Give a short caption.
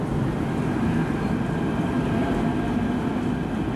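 MTR metro train running through an underground station without stopping, heard from the platform behind the screen doors: steady rumbling wheel and running noise.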